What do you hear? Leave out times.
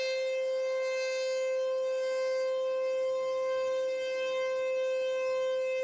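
American Signal T-128 rotating siren sounding a steady full-alert tone. Its pitch holds level, and the sound swells and dips a little as the horn head turns.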